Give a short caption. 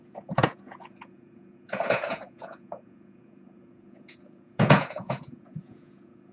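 Kittens playing with plastic toys: irregular clatter, clicks and knocks.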